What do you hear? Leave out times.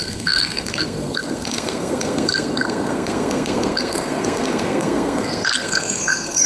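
Delicate glassy tinkling: scattered light clinks.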